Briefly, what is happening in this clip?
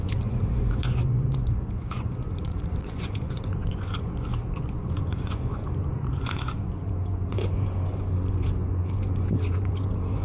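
A person's mouth close to the microphone making chewing and biting sounds: wet clicks and smacks of lips and teeth, scattered and irregular, over a steady low hum.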